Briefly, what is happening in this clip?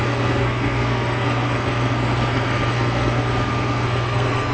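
Steady machinery hum with a constant high whine over it, from running HVAC plant equipment.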